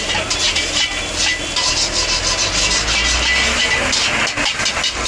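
Metal spatula scraping and stirring egg in a wok over a gas burner: a quick, irregular run of scrapes over frying sizzle, as the egg is scrambled for egg chowmein.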